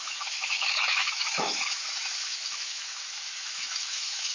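Lamb shoulder chops sizzling in melted butter in a cast-iron skillet, with a steady hiss that swells briefly about half a second in as butter is spooned over the meat. Two faint taps come later.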